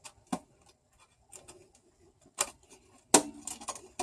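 Sharp metallic clicks and snaps, about half a dozen spread apart, the loudest a little after three seconds, as a pick pries the locking tabs of a GM car radio's sheet-metal bottom cover loose.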